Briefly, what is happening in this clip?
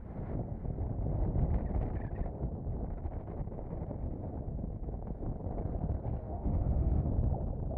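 Wind buffeting the microphone of a head-mounted camera.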